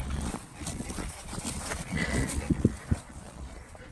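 Running feet and dogs' paws thudding irregularly on wet grass close to a moving handheld microphone, with one sharper knock about three seconds in.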